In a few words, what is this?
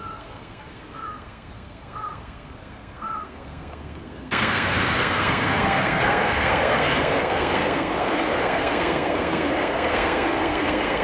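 train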